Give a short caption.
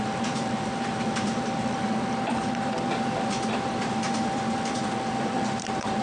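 Scattered light clicks and scratches of pet rats moving about in a glass tank with shredded bedding.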